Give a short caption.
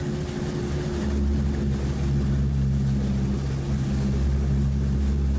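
Engine of an amphibious all-terrain swamp vehicle running steadily under load, heard from inside the cab as the vehicle pushes through reeds and shallow marsh water.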